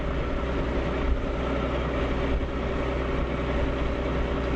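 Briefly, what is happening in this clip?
The diesel engine of a Challenger TerraGator 3244 slurry applicator idling steadily, a deep, even engine note.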